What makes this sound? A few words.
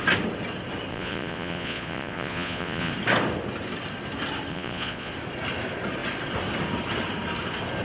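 freight train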